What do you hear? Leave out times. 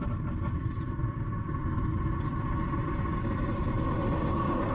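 Steady low background rumble with a faint even hum. In the last moment, myna nestlings start sharp, high begging calls.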